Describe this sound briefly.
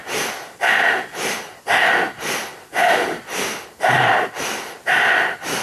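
Kundalini breath of fire.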